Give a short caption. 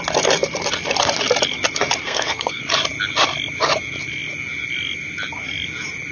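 Night chorus of frogs calling, with a steady high trill throughout.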